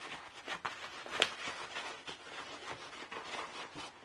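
Large diamond painting canvas and its paper cover being rolled by hand around a tube: papery rustling and crinkling, with one sharper crackle about one and a half seconds in.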